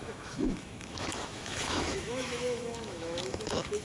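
A man says a word, then a faint drawn-out voice follows, with light knocks and a sharp knock near the end.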